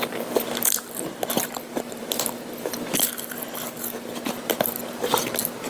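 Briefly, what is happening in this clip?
Close-miked biting and chewing of white clay chunks coated in wet multani mitti (Fuller's earth) paste.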